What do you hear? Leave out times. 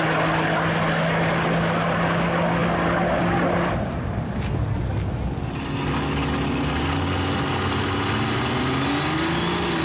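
12-valve Cummins diesel with compound turbos in a 1957 Ford F100, revved and held at steady engine speeds that step up and down during a burnout.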